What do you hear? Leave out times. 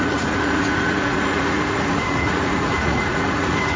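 Hino rear-load garbage truck running with a steady engine and hydraulic whine.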